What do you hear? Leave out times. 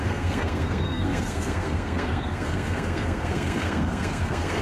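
Freight train of open-top hopper cars rolling past: a steady rumble with the clickety-clack of wheels over rail joints.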